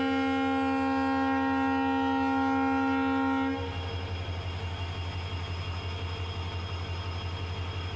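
WDP4D diesel locomotive's multi-tone air horn sounding one long steady chord for about four seconds and cutting off sharply, the signal before the train departs. After it, the locomotive's EMD 16-cylinder two-stroke diesel engine runs on with a steady low throb.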